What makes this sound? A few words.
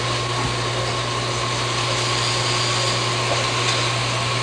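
hum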